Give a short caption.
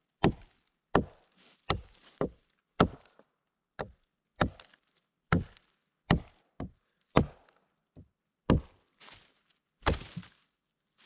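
Dry wood being chopped with a blade.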